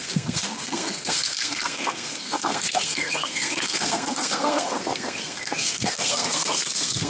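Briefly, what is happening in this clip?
A flock of hens clucking and squawking, with many short overlapping calls and scattered short, sharp clicks.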